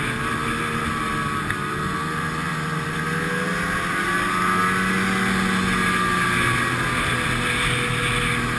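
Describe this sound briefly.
Snowmobile engine running under way along a trail, its pitch rising and falling with speed.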